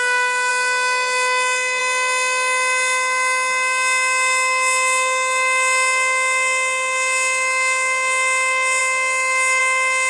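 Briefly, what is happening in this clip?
Federal Signal Eclipse-NH outdoor warning siren sounding a full alert.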